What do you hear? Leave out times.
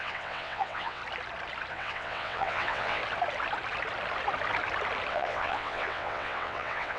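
Flowing stream babbling steadily, with many small trickles and plinks of water.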